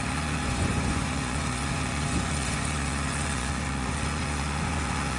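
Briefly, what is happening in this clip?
Diesel engine of an O&K RH6 tracked hydraulic excavator running steadily while the machine digs and works its hydraulics, bogged down in mud.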